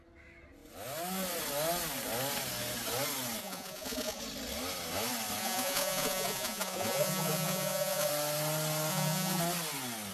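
Stihl chainsaw cutting branches, its engine pitch rising and dipping several times as the chain bites, then held high and steady for a few seconds. The revs fall away and the sound ends about a second before the end.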